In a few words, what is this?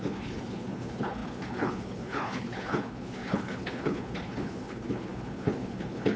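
stirring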